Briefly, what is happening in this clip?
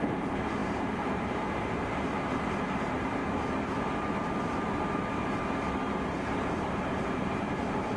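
Meitetsu 3100 series electric train running along the line, heard from inside the car: a steady rumble of wheels on rail with the whine of the traction motors.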